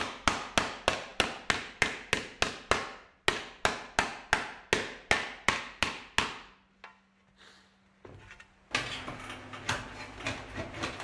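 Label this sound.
hammer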